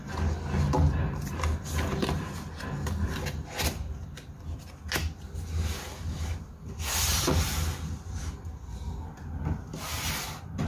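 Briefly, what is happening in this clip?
Cardboard product box being handled: a tray pushed into it and the box closed, with rubbing and scattered light knocks.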